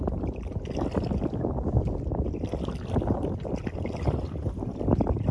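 Wind rumbling on the microphone over choppy water slapping and splashing against an Eddyline Skylark kayak's hull, with paddle strokes in the water as the boat is turned.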